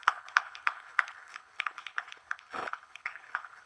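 A small group of people clapping: quick, uneven hand claps, densest in the first second or so, then thinning out and stopping near the end.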